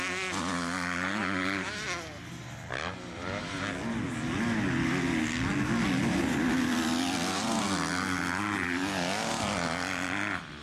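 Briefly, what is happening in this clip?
Motocross bike engines revving up and down as they ride the track, the pitch rising and falling quickly with each throttle change.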